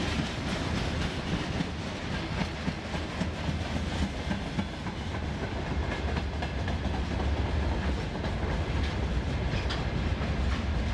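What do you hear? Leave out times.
Freight wagons of a long freight train (hoppers, gondolas and boxcars) rolling past close by, wheels clicking rapidly over the rail joints over a steady rumble.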